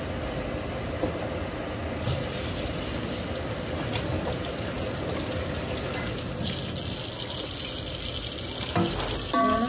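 Food frying in a pan: a steady sizzle that grows brighter about six and a half seconds in, with a couple of knocks and a short ringing clink near the end.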